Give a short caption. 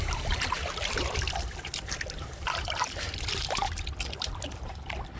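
Water lapping and trickling, with scattered short clicks and knocks throughout.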